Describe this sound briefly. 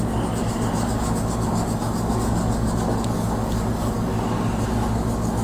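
Oil-based colored pencil rubbing lightly over coloring-book paper in quick, faint scratching strokes, under a steady low hum.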